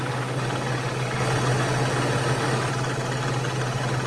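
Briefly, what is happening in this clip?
A click.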